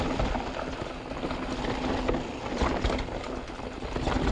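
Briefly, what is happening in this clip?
Canyon Spectral AL 6.0 mountain bike riding down a dirt trail, heard close up from the rider's chest: a continuous rumble of tyres over dirt and rocks with a steady hum, broken by frequent rattles and knocks from the bike.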